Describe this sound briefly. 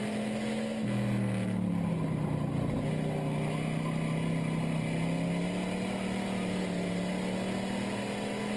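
Chevrolet 305 V8 of a bomber-class stock car at racing speed, heard from inside the cockpit.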